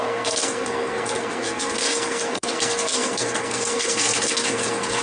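Aluminium foil crinkling and rustling under the fingers as a ball of pearl-millet dough is pressed and patted flat on it, a fast scratchy crackle starting about half a second in, with a steady faint hum underneath.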